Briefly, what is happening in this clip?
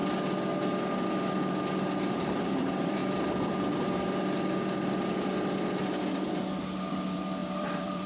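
Running noise of a suburban electric train heard from inside the carriage as it pulls into a station.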